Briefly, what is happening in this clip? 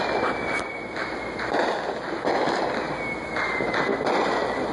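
Fireworks and firecrackers going off: many sharp bangs and pops, some in quick clusters.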